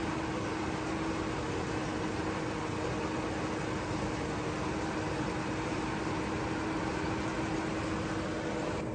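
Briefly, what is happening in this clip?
Rice combine harvester's engine running steadily, a continuous drone with a constant hum.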